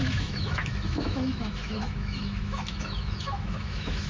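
A chicken clucking: a few short clucks around the start and a couple more about a second in, over a steady low hum.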